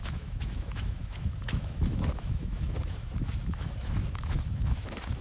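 Footsteps of a person moving on foot, sharp ticks a few times a second, over a steady low rumble of wind buffeting the microphone.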